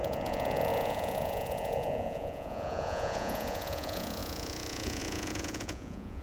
GHOST SHIP AMBIENCE
GHOST SHIP ATMOSPHERE
Deck of a ship on the high seas with ghostly sounds and rustling cables.
AMBIENTE DE BARCO FANTASMA
Cubierta de un barco en alta mar con sonidos fantasmales y crujidos de cables.
boat, creepy, ghost, nightmare, phantom, pirate, Ship, sinister, spectre, terrifying